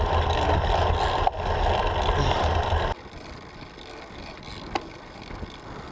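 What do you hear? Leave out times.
Steady rushing wind and road noise picked up by a handlebar-mounted camera on a road bicycle climbing.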